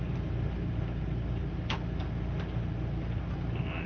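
Steady low machine hum under a few light clicks and rattles as a TV power cord is unstrapped and pulled free, with one sharp click about two seconds in.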